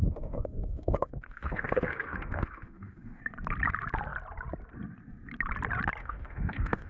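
Underwater sound from a camera below a kayak's hull: water gurgling and rushing against the housing, with a low, uneven rumble, bursts of hiss and scattered knocks.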